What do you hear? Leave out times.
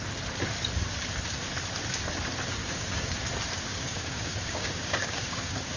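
Heavy rain falling steadily, a dense hiss of countless drops hitting the ground, roof and cars.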